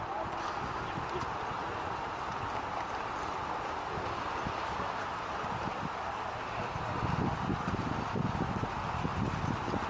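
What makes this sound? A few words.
whistle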